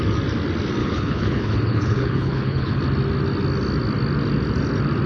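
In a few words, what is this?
road traffic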